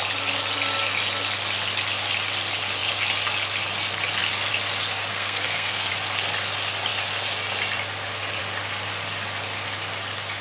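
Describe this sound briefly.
Gram-flour-battered green chillies (mirchi bajji) deep-frying in hot oil.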